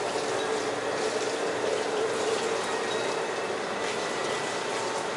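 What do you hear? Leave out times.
Water pouring and splashing as a whole dressed duck on a wire hook is dipped into and lifted out of a large steel pot of steaming water, over a steady hiss.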